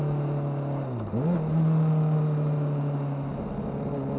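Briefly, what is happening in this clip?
2007 Kawasaki ZX-6R inline-four engine running through a Yoshimura undertail exhaust under way.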